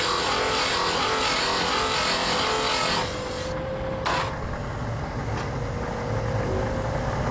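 Belt-driven grinding wheel grinding the edge of a steel sheet, a harsh grinding hiss for about four seconds. The sheet is then lifted off and the wheel runs on with a steady hum, with a single sharp knock about four seconds in.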